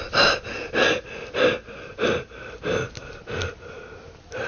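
A person's voice making a run of about seven short voiced gasps, roughly one every two-thirds of a second, like panting or sobbing, growing fainter toward the end.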